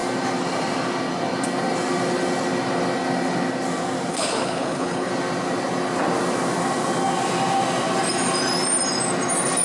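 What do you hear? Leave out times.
Mazak Quick Turn 10N CNC lathe cell with its gantry loader running.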